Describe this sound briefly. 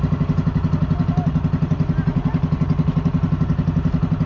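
Outrigger boat's inboard engine running steadily at constant speed under way, a fast even putter.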